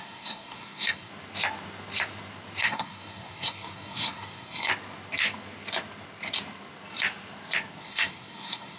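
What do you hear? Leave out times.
Small kitchen knife slicing garlic cloves on a wooden cutting board.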